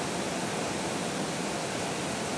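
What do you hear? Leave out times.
Airbus A320 cockpit noise in flight: a steady, even rushing hiss of air with no changes in level or pitch.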